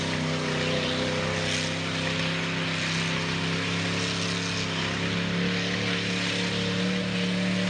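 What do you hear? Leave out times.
Ford 460 big-block V8 on open headers running at steady high revs.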